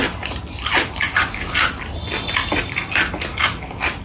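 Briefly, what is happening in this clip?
Close-up eating sounds: chewing and smacking of rice and curry eaten by hand, with many small wet clicks and fingers working the food on a stainless steel plate.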